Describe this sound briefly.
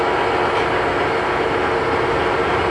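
Amtrak Midwest Siemens Charger diesel locomotive standing with its engine running, a steady hum with several held tones that does not change.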